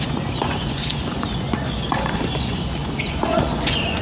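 Tennis rally on a hard court: sharp pops of a tennis ball struck by rackets and bouncing on the court, about five in all, the loudest about halfway through.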